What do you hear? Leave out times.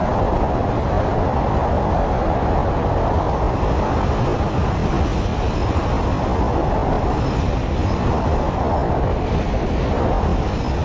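Steady, loud road noise of a moving vehicle, a dense, unchanging rumble with no distinct events.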